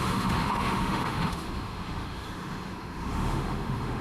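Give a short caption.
JCB backhoe loader's diesel engine running under load as its front bucket pushes dirt and stones over concrete.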